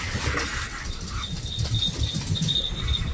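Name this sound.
collar bell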